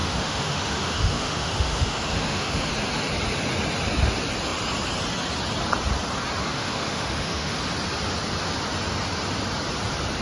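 Steady, even rushing of a waterfall and its stream, with a few soft footfalls on the trail.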